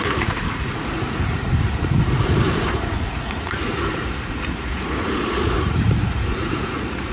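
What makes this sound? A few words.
clicks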